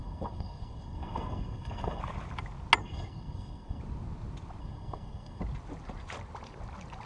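Water lapping at a small boat's hull with wind on the microphone, and scattered clicks and knocks as a rod and landing net are handled on the deck; one sharp click about two and a half seconds in.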